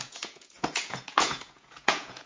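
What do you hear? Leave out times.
Stiff clear plastic clamshell packaging crackling and clicking as it is pried apart by hand, with irregular sharp cracks and rustles as the card insert and parts are pulled out.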